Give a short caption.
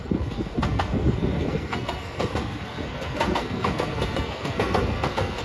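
JR Marine Liner rapid electric train passing close by, its wheels clattering over the rails.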